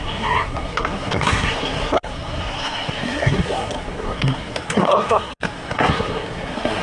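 Kick scooter wheels rolling on a concrete skatepark, with several sharp clacks as the scooters hit ramp edges and land, and distant voices of other riders in the background.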